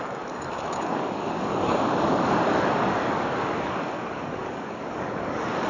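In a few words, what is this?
ocean surf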